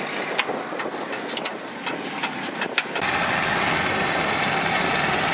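Kubota DC70 combine harvester's engine running, with several sharp metallic clicks in the first three seconds. About three seconds in the engine sound turns suddenly louder and fuller, running steadily as the combine drives through the muddy paddy.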